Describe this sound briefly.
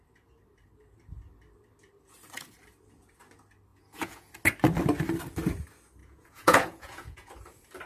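Cardboard packaging being handled on a wooden bench.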